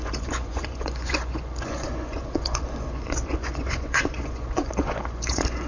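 Close-miked chewing and mouth sounds of a man eating a chicken burrito bowl, with light clicks throughout and one sharper click about four seconds in, over a steady low hum.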